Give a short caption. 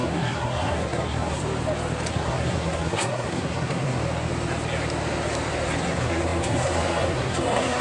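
Mercedes C63 AMG's 6.2-litre V8 through an IPE aftermarket exhaust, idling steadily with a deep even note. Later the car pulls away, the exhaust note rising and falling.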